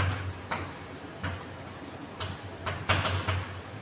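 Chalk writing on a blackboard: a run of short, irregular taps and scratches as the letters are formed, bunched closer together about three seconds in.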